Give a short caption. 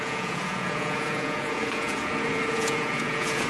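Veneer glue spreader running.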